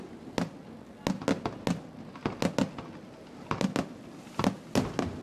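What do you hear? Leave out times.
Aerial fireworks display.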